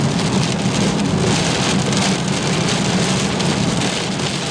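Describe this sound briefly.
Heavy rain beating on a moving car's windshield and roof, heard from inside the cabin over a steady low hum of road noise.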